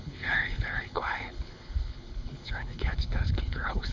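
A person whispering in two short spells, with a low rumble underneath.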